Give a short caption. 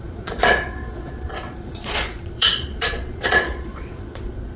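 Adjustable wrench clinking against nuts and steel brackets as bolts are tightened on a square-tube steel frame: a run of irregular sharp metallic clicks.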